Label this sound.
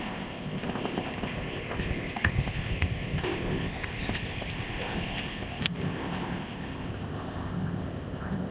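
boat engine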